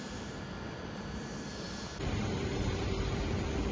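Steady rumble of railway station background noise on an open platform. It steps up abruptly about two seconds in, louder and heavier in the low end, with a faint steady hum.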